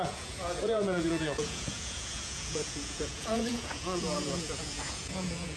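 Men's voices talking in short bursts, with a steady high hiss coming in about one and a half seconds in.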